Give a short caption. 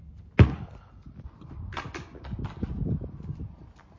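A basketball bouncing hard on a concrete driveway.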